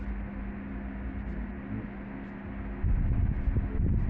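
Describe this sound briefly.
Fork clicking and scraping lightly on a plate while a steady electrical hum runs underneath.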